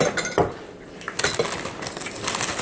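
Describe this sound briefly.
Spoons clinking against cereal bowls as people eat cereal with milk.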